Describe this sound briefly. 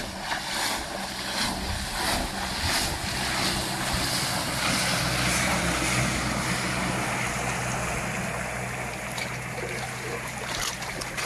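Small boat running past under a converted electric outboard (brushless outrunner motor on an old Crescent 5 hp leg).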